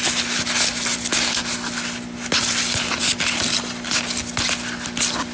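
Rigid plastic card holders clicking and rustling against each other as a stack of sports cards is flipped through by hand, many small irregular clicks. A faint steady low hum runs underneath.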